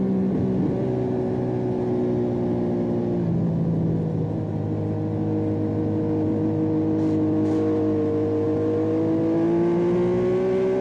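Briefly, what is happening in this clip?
Yamaha MT-09 SP's three-cylinder CP3 engine through an Akrapovic carbon racing exhaust, heard from on board at track speed.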